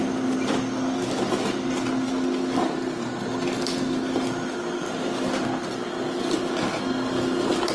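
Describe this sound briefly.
A few knocks.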